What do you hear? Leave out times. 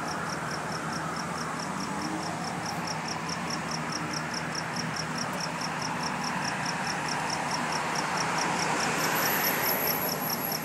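Crickets chirping in a steady, even rhythm over a constant background hum.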